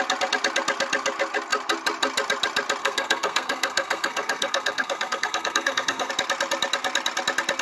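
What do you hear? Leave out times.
1959 Gravely Model L's single-cylinder engine running steadily while pulling gang reel mowers, with a rapid exhaust beat.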